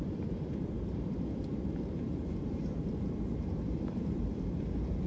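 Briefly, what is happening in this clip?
Airliner jet engines heard from inside the cabin, spooling up to takeoff thrust.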